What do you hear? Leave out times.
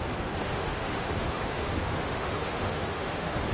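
Waterfall: a steady, unbroken rush of falling water.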